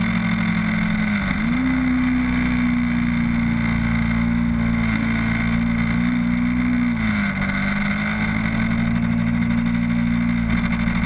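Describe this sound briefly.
Sport motorcycle engine heard from a camera mounted on the bike, running at mostly steady revs while riding along, its note dipping and coming back up a few times as the throttle changes.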